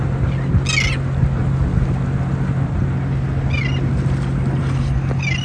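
Seabirds calling over the trawler, three short high-pitched, wavering calls about half a second in, about three and a half seconds in and near the end. Under them a boat engine hums steadily at idle.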